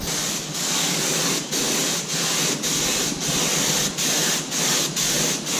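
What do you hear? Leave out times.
Compressed-air gravity-feed spray gun hissing as primer is sprayed onto a boat hull.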